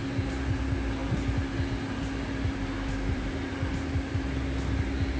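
Corded electric heat gun running steadily, its fan giving a constant whirr with a steady hum, as it dries fresh paint on the panel.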